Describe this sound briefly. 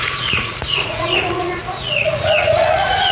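A bird calling repeatedly.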